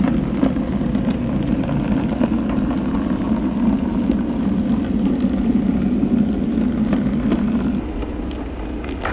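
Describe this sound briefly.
N-scale model train running on the layout track: a steady rumble with many light clicks of wheels over rail joints.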